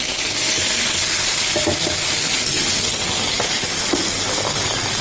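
Oil-confited boletus mushrooms sizzling steadily in a hot frying pan with sautéed onion, stirred with a spatula. A few sharp clicks come through the sizzle in the middle.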